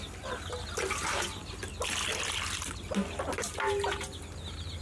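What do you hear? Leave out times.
Chickens clucking in the background, with the sharp clicks of a knife chopping long beans on a wooden board. In the last part, water splashes and runs into a steel bowl of vegetables.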